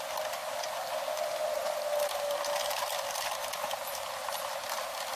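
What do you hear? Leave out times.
Scattered small clicks and scrapes of stiff copper electrical wires and a plastic wire nut being handled, as the wire nut is twisted off the neutral wires and the neutrals are twisted together.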